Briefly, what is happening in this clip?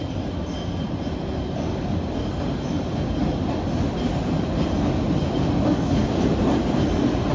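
MBTA Red Line subway train running along an underground station platform.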